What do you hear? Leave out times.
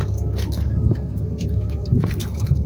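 Sea water lapping and dripping against a pier and boat hull, with many irregular small ticks and splashes over a steady low rumble.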